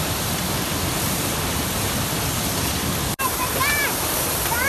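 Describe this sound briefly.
Steady rushing of a fast mountain river.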